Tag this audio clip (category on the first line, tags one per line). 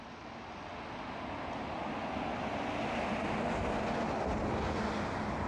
Soundscapes > Urban
bus
vehicle